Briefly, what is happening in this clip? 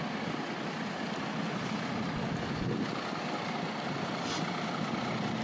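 Outdoor city ambience: a steady hum of distant traffic.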